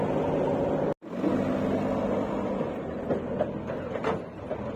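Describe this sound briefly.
Diesel engines of a JCB backhoe loader and a Mahindra tractor running steadily.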